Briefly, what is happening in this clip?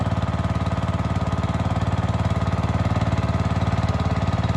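Husqvarna zero-turn mower's engine running steadily.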